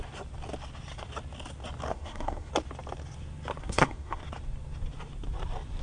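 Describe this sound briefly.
Scissors cutting through cardboard: an irregular run of crunching snips and scraping, with sharper clicks now and then.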